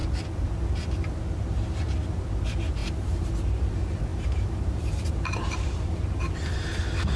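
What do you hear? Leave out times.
Short, faint scratching strokes of a small hand tool working plastic wood filler around the eye of a carved wooden decoy head, over a steady low hum.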